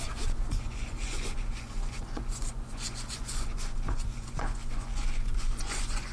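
Nylon paracord rubbing and rustling as fingers loop a strand and pull it through a tight cobra-stitch weave, with a few soft clicks scattered through.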